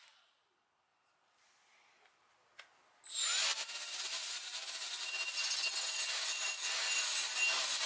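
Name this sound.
rotary tool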